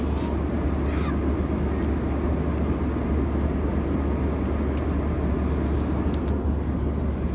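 Steady low rumble of an Airbus A321 airliner cabin in flight, engine and airflow noise, with one sharp knock at the very start.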